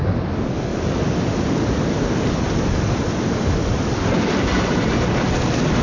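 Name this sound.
river rapids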